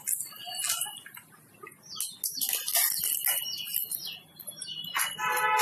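Scattered crackles and clicks, then a single pitched animal call lasting about a second near the end.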